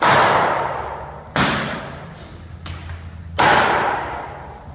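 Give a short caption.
Hand and forearm strikes landing on a student's body in a kung fu body-conditioning drill.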